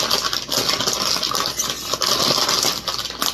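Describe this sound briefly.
Crinkly plastic snack bag of waffle crisps being handled and rummaged in.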